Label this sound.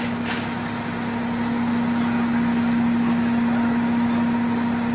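travel lift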